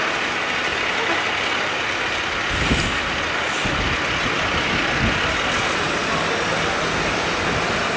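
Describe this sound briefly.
Fire engine's diesel engine running as it pulls away across the intersection, over steady road-traffic noise.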